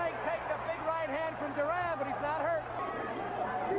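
Voices speaking over a steady low hum.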